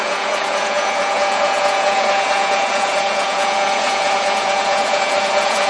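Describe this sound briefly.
Flat die animal feed pellet mill and its feed line running.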